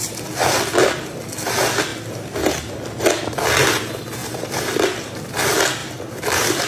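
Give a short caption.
Close-miked biting and chewing of packed freezer-frost ice.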